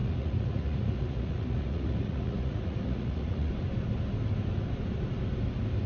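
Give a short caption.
Cabin noise inside an Embraer 190 airliner on the ground before takeoff. Its two GE CF34-10E turbofans run at low thrust: a steady low rumble with a faint steady tone above it.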